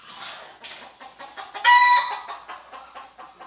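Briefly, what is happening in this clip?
Chickens clucking in a run of short pulsed calls.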